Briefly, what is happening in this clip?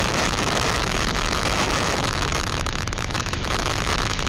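Demolition derby cars' engines running and revving, buried in heavy wind buffeting on the microphone that keeps the sound loud and distorted throughout.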